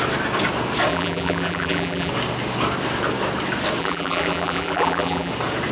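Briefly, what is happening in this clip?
Two dogs, a red heeler and a schnauzer, play-wrestling, with short scattered dog vocalizations and breathing noises.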